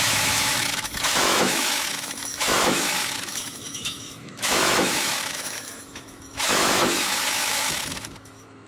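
Minigun firing in five sustained bursts, each about a second to a second and a half long. The bursts stop a little past eight seconds in.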